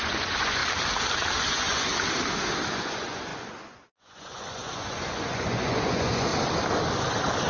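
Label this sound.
sea waves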